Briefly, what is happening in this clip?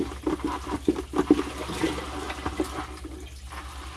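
Canister aquarium filter being primed: water gurgling and sloshing through it as the priming button is pumped, over the steady hum of the filter's motor.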